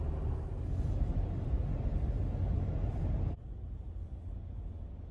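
Jeep Wrangler Rubicon driving on a paved road, a low steady rumble of engine and tyres heard from inside the cabin. About three and a half seconds in it cuts abruptly to a quieter, thinner road noise.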